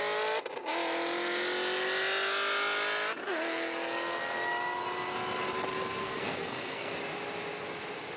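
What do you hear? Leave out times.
Modified Ford Mustang V8s at wide-open throttle.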